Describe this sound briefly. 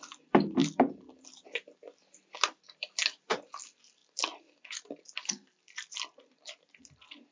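Close-miked chewing and biting of sweet and sour chicken legs and rice: many short, irregular wet mouth sounds.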